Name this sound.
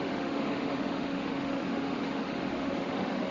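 machinery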